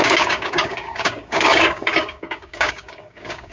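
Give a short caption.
Irregular metallic clanking and rattling from a homemade scrap-metal crane with a washing machine hanging loosely from it.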